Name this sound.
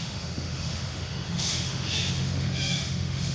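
animal call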